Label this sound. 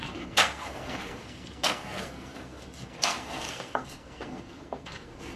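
shovel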